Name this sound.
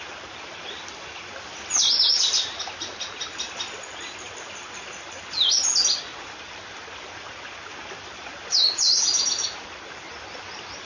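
bird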